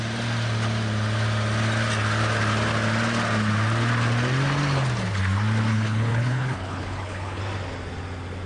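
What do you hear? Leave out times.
Four-wheel-drive engine running at low revs as it crawls over rocks.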